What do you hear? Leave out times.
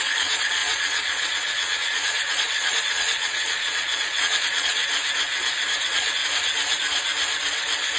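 Electric hand mixer running steadily with a steady whine, its whisk beaters whipping a thick cream cheese and icing sugar filling.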